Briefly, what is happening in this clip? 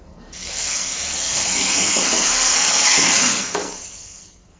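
Cordless power drill driving screws into a wooden bed frame in two long runs, the loudest sound. Knocks and clicks of the frame parts being handled follow.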